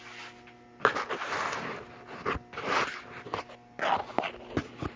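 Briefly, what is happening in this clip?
Footsteps and handling noise of a phone being carried while walking: irregular scuffs, rustles and small knocks, over a steady faint electrical hum.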